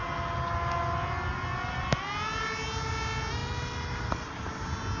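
Small electric motor and pusher propeller of a foam RC jet whining in flight. The pitch sags slightly, then rises after a click about two seconds in, as the motor speeds up. A low rumble runs underneath.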